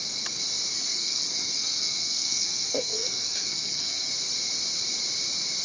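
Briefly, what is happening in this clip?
Steady high-pitched insect chorus, unbroken throughout.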